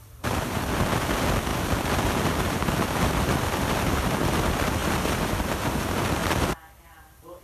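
A loud, steady rushing noise that starts abruptly about half a second in and cuts off suddenly near the end.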